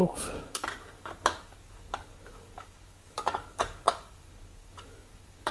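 Mounting screws of an AIO cooler's pump block being turned down over the CPU: irregular small metallic clicks and ticks, about a dozen. The screws are tightened a few turns at a time on each side so the block seats evenly.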